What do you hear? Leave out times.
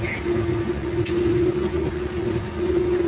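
Passenger bus driving on the highway, heard from inside the cab: a steady low rumble of engine and tyres with a steady hum over it. There is no rattling from the undercarriage, since the stabilizer bushing that caused it has been replaced.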